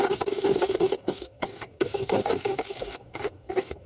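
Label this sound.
spoon stirring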